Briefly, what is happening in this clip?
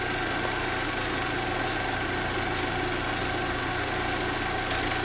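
16mm film projector running: a steady mechanical whir with a thin, constant whine.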